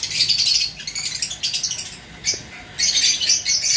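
A flock of caged pet birds chirping and chattering with shrill, busy calls, easing off briefly about two seconds in and then picking up again.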